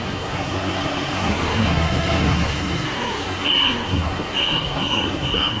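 Parade vehicles rolling past with wind on the microphone, a steady low rumble. From about three and a half seconds in, a run of short high tones at one pitch sounds several times.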